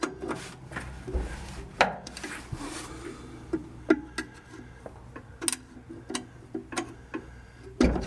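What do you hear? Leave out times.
Repeated metal clicks and scrapes from a screwdriver prying at the rear drum-brake adjuster through the backing-plate slot of a 1949 Chevy 3100's Huck brakes. Under them runs a rubbing sound, the brake shoes dragging on the drum.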